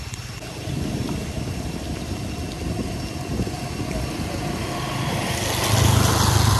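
Motor vehicle traffic on a wet road: a steady rumble with tyre hiss, which swells about five and a half seconds in as a vehicle passes close by.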